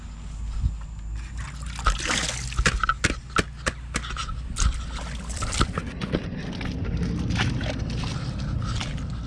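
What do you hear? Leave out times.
Wellington boots squelching and sloshing through waterlogged mud.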